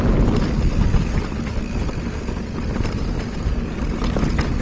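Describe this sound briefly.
Mountain bike descending a dirt trail at speed: a steady rush of wind on the camera microphone mixed with tyre noise and the bike rattling over the ground, easing off briefly a few times.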